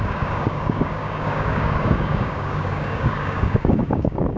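Cessna Citation Excel's twin Pratt & Whitney Canada PW545 turbofan engines running steadily at low taxi power as the jet rolls slowly past. Wind buffets the microphone throughout, heavier near the end.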